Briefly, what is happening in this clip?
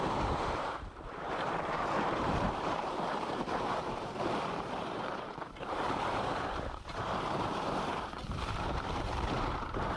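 Wind rushing over the camera microphone on a downhill ski run, with skis scraping over the packed piste snow.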